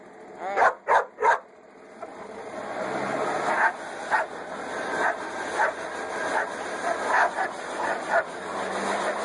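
A dog barks three times in quick succession. A leaf blower then starts and runs steadily, growing louder, while the dog barks repeatedly at its stream of air.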